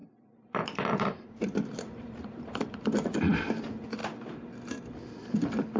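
Irregular metal handling clicks and light rattles as a wire rope and its ferrule are repositioned by hand in a pivoting-jaw vise grip, over a faint steady hum. The clicks begin after a brief silence at the start.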